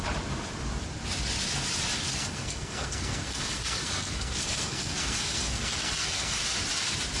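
Crinkling and rustling of a plastic shopping bag being rummaged through and lifted, loudest near the end, over a low steady rumble.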